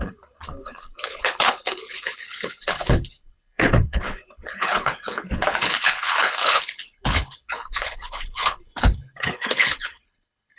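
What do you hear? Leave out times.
Trading-card pack wrappers and boxes being torn open and handled: irregular bursts of crinkling and tearing with many small clicks from cards and packaging, and a few dull thumps on the table.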